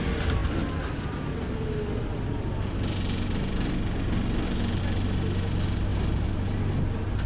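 Scania OmniLink CL94UB city bus engine running with a steady low drone.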